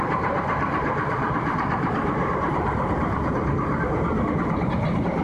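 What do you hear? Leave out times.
Steady running noise of a Bombardier FM-95A metro train in motion, heard from inside the car: a continuous loud rumble of the wheels on the rails and the car's equipment.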